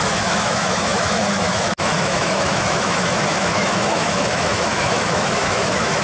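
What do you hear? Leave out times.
Street traffic with vehicle horns tooting briefly several times.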